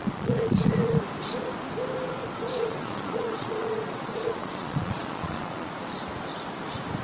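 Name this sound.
dove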